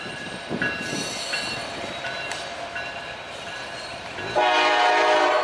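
Diesel locomotive horn sounding one long blast that starts suddenly about three-quarters of the way in and lasts just over a second, the loudest sound here. Before it there is quieter noise from a passing freight train.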